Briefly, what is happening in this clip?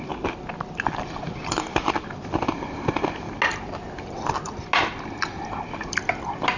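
Close-miked chewing of a forkful of bacon bits and pineapple, with many small irregular mouth clicks and smacks.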